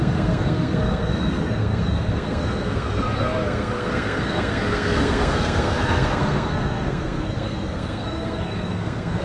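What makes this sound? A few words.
amusement ride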